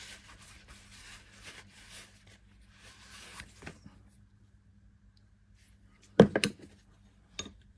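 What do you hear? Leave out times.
Rag rubbing inside the steel base of a magnetic dial-gauge stand.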